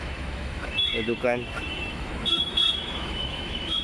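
Street traffic rumble with a vehicle horn sounding, a short toot about a second in and a longer one in the second half. A voice speaks briefly between them.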